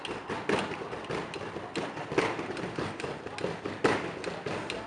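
A run of sharp, irregular taps and knocks, several a second, with the loudest knocks a little past halfway.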